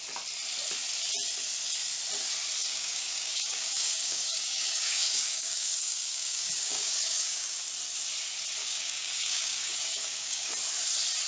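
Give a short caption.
Minced meat (keema) sizzling in hot oil with onions and spices in a nonstick pan while a wooden spatula stirs and scrapes it, browning it in the bhuna stage.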